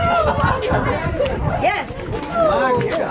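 Many voices talking and calling out at once, overlapping excited chatter from spectators and players with no single clear speaker.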